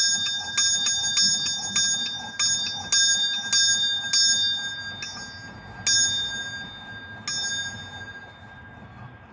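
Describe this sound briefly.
A small swinging bronze bell rung on its own.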